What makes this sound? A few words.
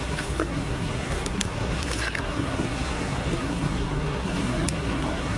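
fish splashing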